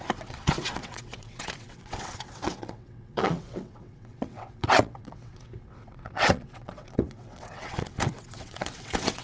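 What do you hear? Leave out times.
Foil trading-card packs and clear plastic wrap being handled at close range: irregular crinkling and crackling, with light knocks of the cardboard box and packs against the table.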